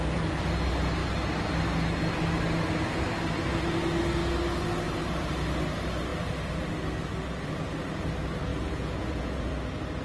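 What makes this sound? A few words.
train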